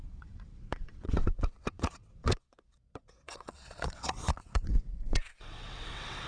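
Handling noise on a body-worn action camera: hoodie fabric and hands scraping and knocking right against the camera, a quick run of sharp knocks, briefly muffled almost to nothing about two and a half seconds in. Near the end it settles into a steady hiss.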